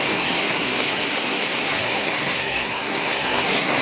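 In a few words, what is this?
waterfall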